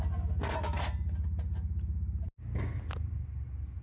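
Rustling and scraping as a metal license plate is held against a bracket and its bolts are started by hand, over a steady low pulsing hum. The sound cuts out for an instant about two and a half seconds in, and a single sharp click follows.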